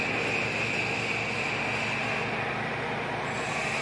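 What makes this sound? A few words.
boring mill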